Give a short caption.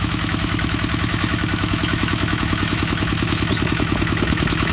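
Kubota tractor engine running steadily under work, growing gradually louder.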